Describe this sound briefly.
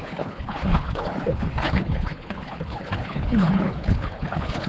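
Sea water lapping and splashing irregularly against the hull of a wooden outrigger fishing boat.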